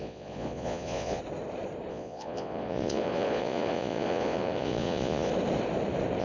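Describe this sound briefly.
Skis carving on packed snow in a run of turns.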